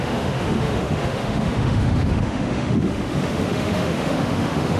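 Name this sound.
waterfall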